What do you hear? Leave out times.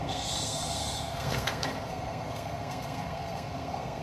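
A steady low whirring drone in the kitchen.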